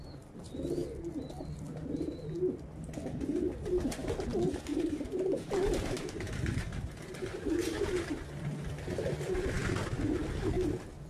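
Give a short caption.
Racing pigeons cooing, several low warbling coos overlapping one after another.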